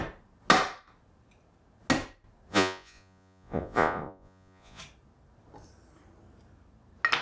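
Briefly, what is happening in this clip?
Claw hammer blows on the handle of a screwdriver set against the push-button Simplex combination lock of a steel pistol box: about two dozen sharp strikes, some hard and some light, at irregular intervals, a forced-entry attempt to knock the lock through its unreinforced combination chamber.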